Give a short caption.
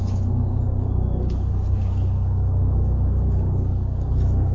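Motor vehicle engine rumbling low and steady.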